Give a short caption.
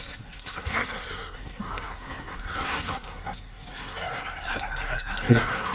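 Belgian shepherd dog moving about on dry ground and making faint dog sounds.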